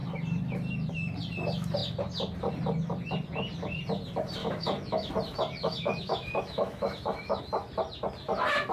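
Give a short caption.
Chickens clucking in a fast, steady run of short clucks.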